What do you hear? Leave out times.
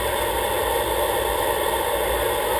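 Aircraft engine noise inside the cockpit on final approach to land: a steady, even drone with a low rumble beneath it.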